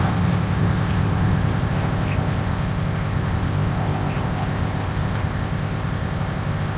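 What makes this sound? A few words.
hum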